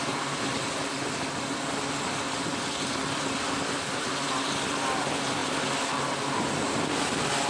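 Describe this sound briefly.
E-2D Advanced Hawkeye's twin Rolls-Royce T56 turboprop engines running on the ground with the eight-bladed propellers turning: a steady drone with a stack of steady propeller tones.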